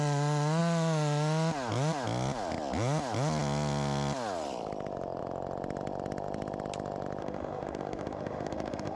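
Chainsaw running at high revs in a cut through dead white oak. About one and a half seconds in, the revs swing up and down, then the saw drops to idle about halfway through and stops near the end.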